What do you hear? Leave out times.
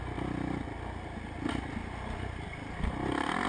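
ATV engine revving up and down as the quad is ridden along a dirt trail.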